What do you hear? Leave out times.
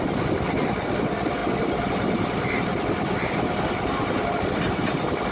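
Steady low rumble of a harbour ferry boat's diesel engine running.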